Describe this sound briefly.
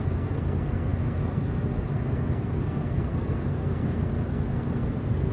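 Diesel coach engine idling steadily, an even low drone that holds the same pitch throughout.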